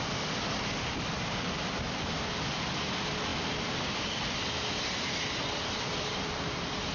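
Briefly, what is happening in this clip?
Jet airliner engines running steadily at low power, a continuous rumble and hiss with a faint steady whine under it.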